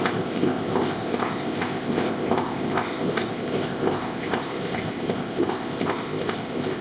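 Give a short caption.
600 HP Snow pipeline compressor engine, a large double-acting four-stroke gas engine, running steadily with a continuous mechanical clatter and fine rhythmic clicking.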